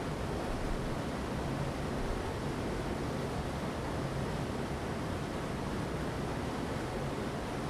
Sikorskiego, Gorzów Wielkopolski, Polska - Former Venice Cefe.
Old water dam near the former Venice cafe.
23 April 2020, ~16:00